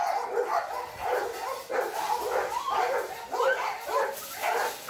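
Puppies barking over and over, about two barks a second.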